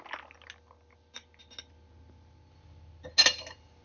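A metal bar spoon stirring ice in a tall glass, giving a few faint clinks against the glass, then a louder clink and rattle of ice and glass near the end.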